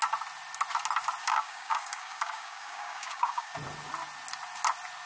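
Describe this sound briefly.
Irregular clicks and light rattles of spark plug wires and their boots being handled and pushed back onto the plugs of a Datsun L-series engine.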